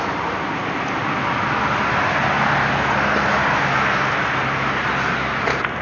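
Steady hiss of background noise, with a few faint clicks and knocks near the end.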